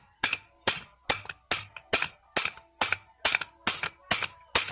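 A hammer rapping repeatedly on the steel yoke of a Colt's propeller shaft, about two to three blows a second, each with a short metallic ring. The blows are meant to drive out a universal (cross) joint that is stuck and won't come free.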